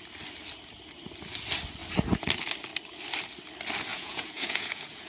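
Footsteps crunching and rustling through dry leaf litter, twigs and undergrowth: irregular crackles and snaps, sparse at first and busier from about one and a half seconds in.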